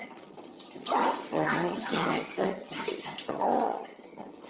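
Small dogs, Chihuahuas at play, barking in a quick run of about six short barks that start about a second in and stop near four seconds, with one bark right at the start.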